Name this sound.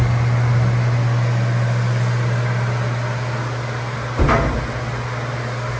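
hum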